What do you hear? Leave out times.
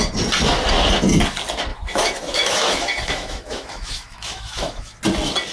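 Irregular clinks, knocks and scrapes of metal hand tools on cement and metal.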